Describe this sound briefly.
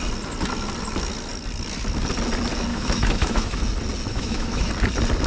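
Mountain bike being ridden over rocky singletrack, heard from an action camera on the rider or bike: tyre noise and wind rumble on the microphone, with frequent rattles and knocks from the bike and a high buzz that comes and goes.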